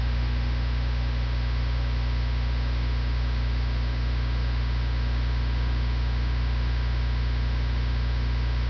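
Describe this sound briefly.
Steady low electrical mains hum, with a few faint steady higher tones over it.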